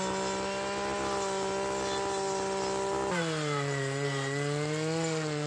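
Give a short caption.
Petrol brush cutter engine running at high revs.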